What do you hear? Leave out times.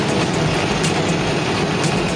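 Asphalt paver running steadily, its diesel engine and machinery making a loud, constant mechanical noise. Short sharp clicks and scrapes come through it at irregular moments.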